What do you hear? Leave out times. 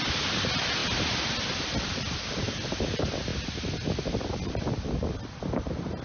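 Sea waves breaking and surf washing up a beach, under strong wind buffeting the microphone.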